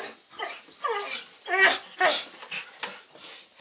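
Excited dog whining and yipping in short high calls, about five of them, the loudest about two seconds in: eager anticipation of a walk.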